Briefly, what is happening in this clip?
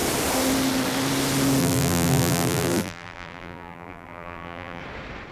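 Electric motor and propeller of a 64-inch Extreme Flight MXS RC aerobatic plane, heard from an onboard camera over wind rush.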